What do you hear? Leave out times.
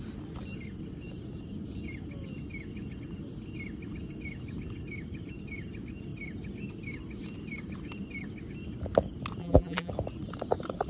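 A steady high-pitched chorus of insects over a low rumble.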